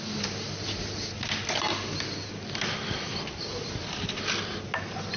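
A few faint, sharp clicks and taps from handling while a dish is being garnished on a steel counter, about five in all, the loudest about two seconds in, over near silence.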